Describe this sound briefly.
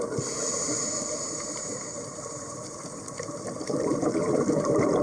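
Scuba diver's breathing through a regulator, heard underwater.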